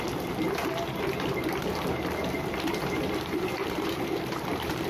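Rainwater pouring off a roof and splashing onto a wet concrete floor: a steady watery rush with a faint low hum under it.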